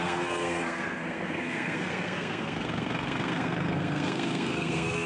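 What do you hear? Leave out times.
Several vintage motorcycle engines running as the bikes ride past one after another.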